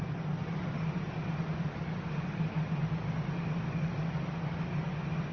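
Spirit box static as the device sweeps through radio stations: a steady hiss over a low, choppy hum, with no voice coming through.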